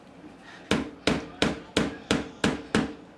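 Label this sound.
knocking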